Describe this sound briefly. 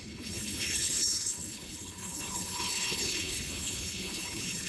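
Loaded coal train's cars rolling past: a steady low rumble of steel wheels on rail, with a faint high wheel squeal coming and going.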